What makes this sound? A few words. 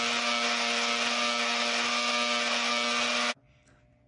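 electric motor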